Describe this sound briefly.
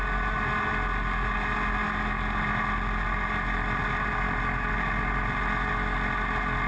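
IAME Leopard 125cc two-stroke kart engine running hard at a nearly steady high pitch.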